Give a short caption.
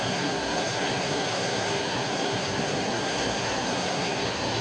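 F-35's Pratt & Whitney F135 turbofan running at taxi power: a steady jet rush with a high, constant whine.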